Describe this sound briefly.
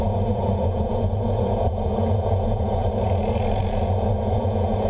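Onboard vehicle engine running, with wind and road noise.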